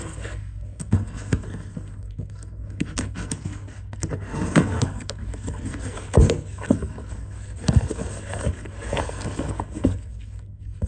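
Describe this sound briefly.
A cardboard box being unpacked: a knife scrapes and slits the packing tape, and the cardboard flaps are pulled open with tearing, rustling and scraping.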